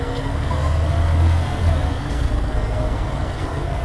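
Irisbus Citelis 18 articulated bus's rear-mounted diesel engine idling at a standstill, a steady low rumble that swells briefly about half a second in.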